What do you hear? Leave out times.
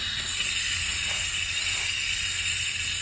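Water hissing steadily through a leaking Hunter sprinkler valve that will not shut off even with the controller off.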